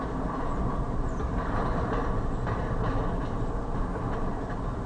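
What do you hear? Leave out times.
Double-stack intermodal freight cars rolling steadily past on the rails: a continuous rumble of wheels on track, with a few faint clicks along the way.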